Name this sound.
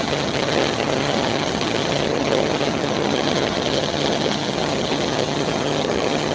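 motorcycle wind noise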